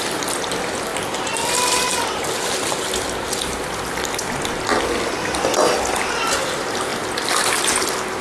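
Soaked basmati rice being tipped into a large aluminium pot of hot water, then water sloshing and trickling as a steel bowl is worked through it. Two sharp clinks come about four and a half and five and a half seconds in.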